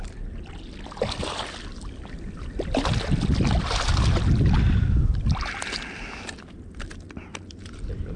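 Hooked speckled trout splashing at the surface close in as it is landed, with water sloshing. The splashing is loudest from about two and a half to five seconds in.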